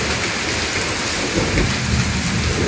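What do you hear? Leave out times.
Heavy rain pouring steadily during a storm.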